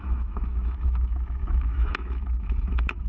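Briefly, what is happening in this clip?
Mountain bike riding fast down a dirt and gravel trail: heavy wind rumble on the camera's microphone, tyre noise and frequent rattling knocks as the bike goes over bumps.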